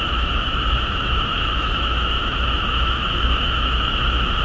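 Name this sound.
frog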